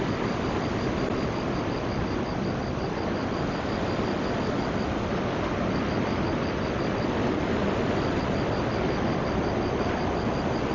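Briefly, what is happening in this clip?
Steady outdoor noise.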